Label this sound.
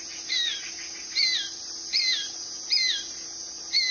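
bird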